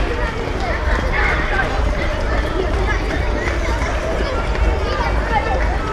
Eversten Holz, Oldenburg - kids marathon in the forest
Brunnenlauf marathon, a flock of kids passing-by in the forest
(Sony PCM D50, Primo EM172)
Oldenburg, Germany, June 2015